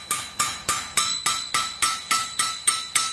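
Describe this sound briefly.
Hot steel being worked on an anvil.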